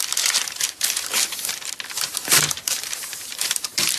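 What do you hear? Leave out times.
Hands kneading and folding a sticky glue slime on a paper sheet.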